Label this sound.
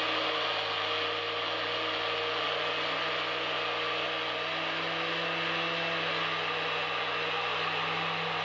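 hand blender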